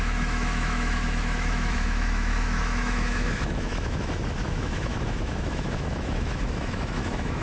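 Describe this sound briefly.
Four-cylinder gasoline engine running at idle during an ignition timing check.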